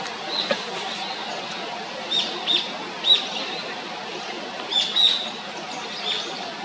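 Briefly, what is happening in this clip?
Male Japanese thrush singing: short, clear whistled notes, singly and in quick pairs, over a steady low background hiss.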